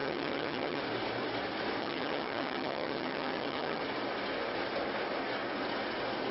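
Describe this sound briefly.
Automatic wall plastering machine running: a steady, dense mechanical rattle as its plate spreads mortar onto the wall.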